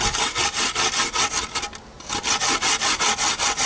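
Coconut being grated by hand on a homemade tin grater, a lard can punched with nail holes, in quick even strokes of about five a second, with a brief pause about two seconds in.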